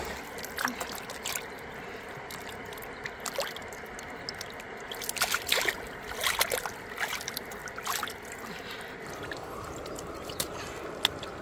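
Water splashing and sloshing as a piece of raw pork is rinsed by hand in a shallow river. The splashes come irregularly and are busiest in the middle, thinning to a few light ticks near the end.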